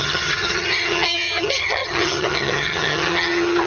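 Two women laughing, with short bursts of laughter about a second in, over the steady hum of a vehicle engine running close by on the street.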